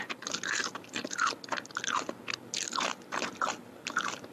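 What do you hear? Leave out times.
Close-up crunching and chewing of a crispy fried, battered vegetable cracker.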